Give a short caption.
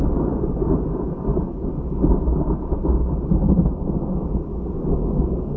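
Thunder rolling after a lightning strike.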